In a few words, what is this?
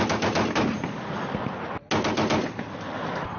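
machine gun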